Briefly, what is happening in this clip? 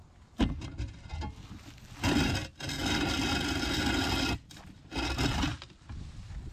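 Steel square-point shovel scraping along a concrete sidewalk edge, scooping up dead leaves, soil and cut grass left from edging.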